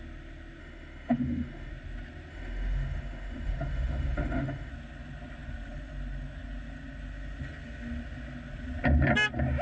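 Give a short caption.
Off-road Jeep crawling slowly over a snowy, rocky trail, its engine running at low revs.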